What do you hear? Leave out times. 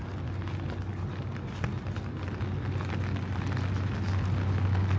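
Rain pattering on a city alley, a steady hiss of fine drops.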